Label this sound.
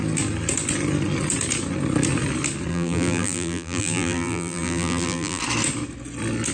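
spinning top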